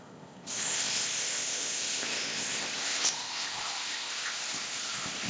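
Garden hose spraying water onto a wheelbarrow load of biochar, a steady hiss that starts suddenly under a second in, with a single sharp click about halfway through. The char is being wetted down to keep its dust down.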